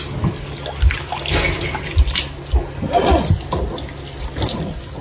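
Kitchen tap running into a sink while cleaned razor clam meat is rinsed, with small knocks and splashes.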